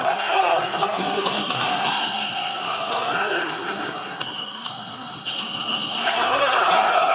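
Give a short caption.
Basketball game sound on a hardwood court: a ball bouncing, with people's voices shouting.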